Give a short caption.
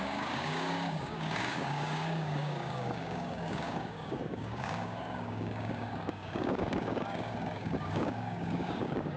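Off-road race car's engine revving up and down in steps as it labours on a boulder climb.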